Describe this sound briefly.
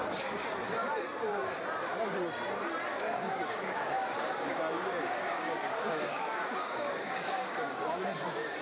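Many voices shouting and talking over one another, a dense loud crowd of actors on a stage in a large hall.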